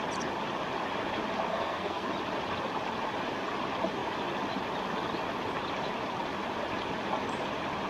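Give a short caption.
Forest stream flowing, a steady, even rush of running water.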